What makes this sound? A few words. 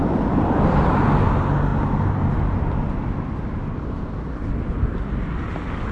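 vehicle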